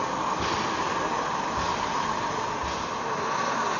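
OO gauge model locomotive running on the layout, a steady mechanical hum with soft knocks about once a second.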